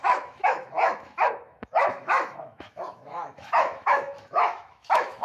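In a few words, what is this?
dog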